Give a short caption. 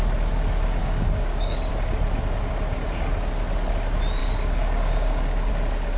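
A vehicle running along a road.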